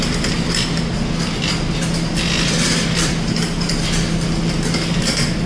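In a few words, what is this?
wheel dolly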